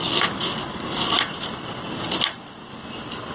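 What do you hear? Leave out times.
Kitchen knife chopping a red onion on a wooden chopping board.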